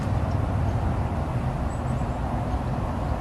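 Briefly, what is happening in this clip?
Outdoor ambience: a steady low rumble with a few faint, short, high bird chirps.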